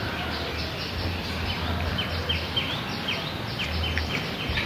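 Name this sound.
birds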